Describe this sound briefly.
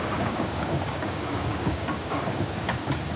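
Steady hiss of steam escaping from the narrow-gauge steam locomotive Tom Rolt as it stands.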